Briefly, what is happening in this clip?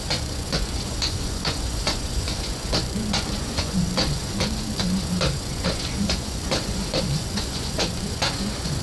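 Juggling balls landing in the hands during a three-ball windmill pattern.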